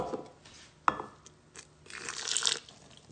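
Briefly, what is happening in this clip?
Kitchen handling sounds: three sharp knocks of things set down or handled on a stone counter.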